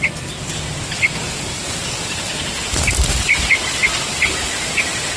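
Bulbul fledgling giving short, high chirps, about eight of them, spaced out at first and coming quicker in the second half. A brief burst of noise about two and a half seconds in.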